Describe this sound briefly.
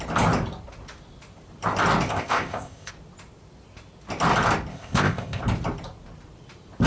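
Barn door being worked open and shut over and over.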